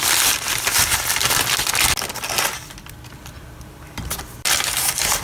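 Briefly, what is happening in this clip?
Paper sandwich wrapper being unwrapped and crinkled by hand, in many irregular rustling bursts.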